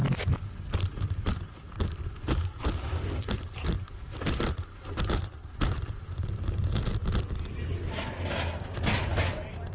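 Bike rattling and knocking as it jolts over a rough dirt trail, picked up by a camera mounted on the handlebars, with irregular sharp knocks several times a second over a steady low rumble.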